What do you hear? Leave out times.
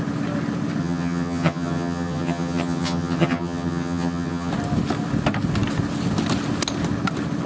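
A military vehicle's engine idling steadily, with a few sharp metal knocks and clanks from the towed howitzer's trail legs being handled.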